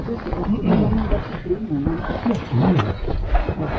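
Low, muttered voices and effort grunts from climbers scrambling over granite. A couple of sharp clicks, about two and a half and three seconds in, come from crampon points scraping on the rock.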